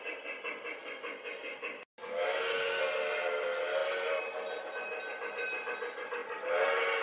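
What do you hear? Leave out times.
Sound system of a Lionel Legacy two-truck Shay model steam locomotive: rapid, even steam chuffing.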